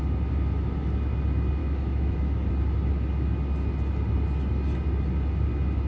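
Cabin noise of an Airbus A320-216 during its climb just after takeoff, heard from a window seat by the wing: the CFM56 turbofan engines give a steady low roar with a few faint steady tones above it.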